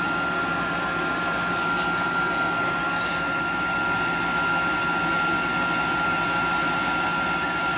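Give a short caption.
Steady electrical hum and ventilation noise of a waiting tram.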